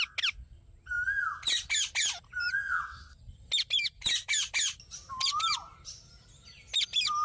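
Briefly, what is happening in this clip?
Indian ringneck parakeets calling.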